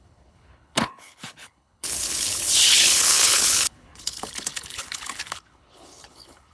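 A run of short cooking clips: a sharp crack about a second in, then a loud steady hiss for about two seconds. After that, a saucy chicken-feet and sweet potato noodle stew is poured from a wok into a stainless steel pot, splashing and dripping. Fainter eating sounds follow near the end.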